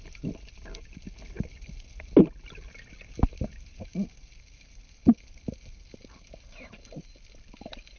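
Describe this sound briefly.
Underwater sound picked up by a speargun-mounted camera: scattered sharp clicks and pops over a low rumble of moving water.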